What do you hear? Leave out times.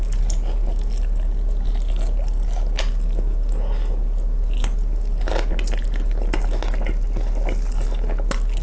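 Close-miked chewing and biting of sticky, sauce-glazed garlic fried chicken: crisp batter crunching in many sharp crackles, with wet mouth sounds and a steady low hum underneath.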